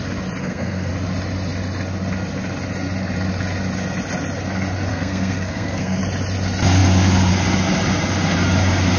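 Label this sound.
combine harvester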